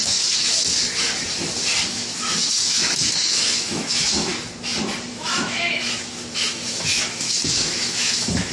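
A pit bull growling and breathing hard through its nose as it tugs on a broom head, with irregular scuffs and knocks of the broom and paws on a wood floor. A short pitched cry or laugh comes about halfway through.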